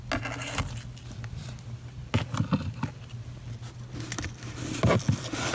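Scattered scratches and taps against a plastic enclosure as a Vietnamese centipede and a Madagascar hissing cockroach struggle in the substrate. Near the end comes a short breathy hiss, the roach's defensive hiss as the centipede wraps around it.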